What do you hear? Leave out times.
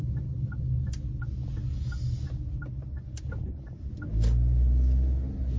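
Car engine and road rumble heard from inside the cabin while driving slowly.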